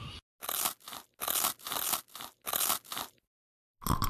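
Crispy deep-fried pork bagnet skin being bitten and chewed: a quick run of short, sharp crunches, a brief pause, then louder, heavier crunches near the end.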